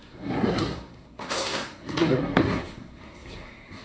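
Someone working in a kitchen: three loud clattering bursts in the first three seconds, like drawers and cabinet doors being opened and shut with things rattling inside.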